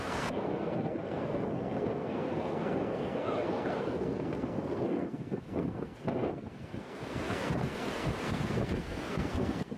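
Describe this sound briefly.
Wind buffeting the microphone over the steady wash of surf on an open sea beach, swelling and dropping irregularly.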